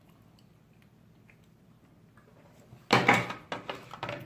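Near-quiet, then about three seconds in a sudden loud burst of clattering, followed by several sharp clicks, from the fork and oyster shells being handled on the metal tray.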